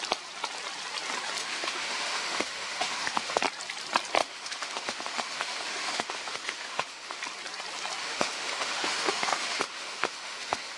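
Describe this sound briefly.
Steady rain falling on leaves: a constant hiss with many separate sharp drop hits scattered through it.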